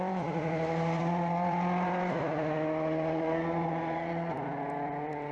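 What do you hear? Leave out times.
Rally car engines at full throttle, one car after another. Each climbs in pitch through the revs and drops back at every upshift.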